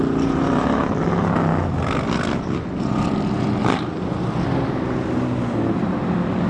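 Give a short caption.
Vehicles driving past one after another, engines running and accelerating, their pitch rising and falling as they pass. The sound changes abruptly several times as one vehicle gives way to the next. Among them are a lifted Ford Super Duty pickup, a touring motorcycle and a C8 Corvette.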